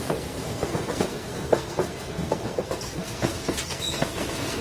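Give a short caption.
Narrow-gauge passenger train running, heard from a car's open end platform: a steady low rumble of the rolling car with frequent irregular clicks and rattles of the wheels and running gear.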